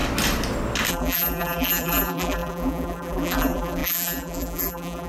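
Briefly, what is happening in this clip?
Irregular light metal clicks and clinks as the threaded cable connector is unscrewed and worked loose from the cable head on a Robocam S sewer inspection crawler.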